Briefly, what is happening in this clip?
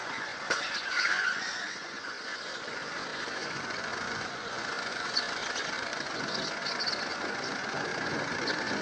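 Go-kart engine running at speed while the kart's tyres squeal in short bursts through the corners of a smooth indoor concrete track, heard from a helmet camera.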